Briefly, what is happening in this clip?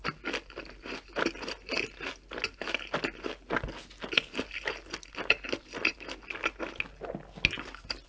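A crispy fried chicken burger being bitten and chewed close to the microphone, ASMR-style: a dense run of crunches, pausing briefly between bites.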